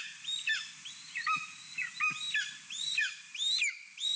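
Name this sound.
eaglet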